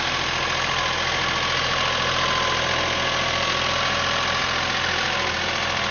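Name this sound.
tractor engine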